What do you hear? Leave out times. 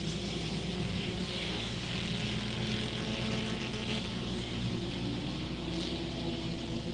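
A field of front-wheel-drive dirt-track race cars running hard around the oval, several engines overlapping in one continuous drone.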